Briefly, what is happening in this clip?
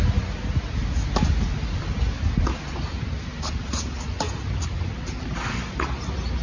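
Tennis rally on a clay court: a tennis ball struck by rackets, heard as sharp, irregular pops several times.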